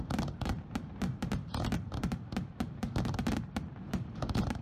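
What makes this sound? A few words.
fireworks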